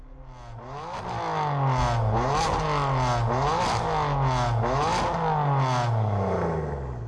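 BMW F82 M4's twin-turbo inline-six revved repeatedly through an Fi Exhaust valved catback with catless downpipe. There are about six quick rises in pitch, each falling back more slowly, and it stops just before the end.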